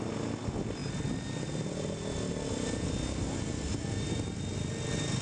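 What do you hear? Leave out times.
Electric radio-controlled model helicopter in flight: a steady high whine from its electric motor over a lower rotor drone.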